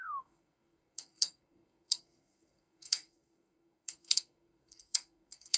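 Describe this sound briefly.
Kizer Begleiter XL button-lock folding knife being worked open and shut by hand.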